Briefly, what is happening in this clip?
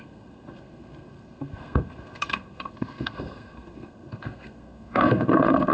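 Scattered small metal clicks and knocks.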